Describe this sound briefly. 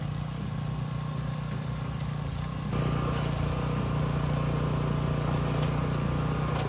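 Walk-behind petrol chain trencher's small engine running steadily as its digging chain cuts a trench through lawn soil.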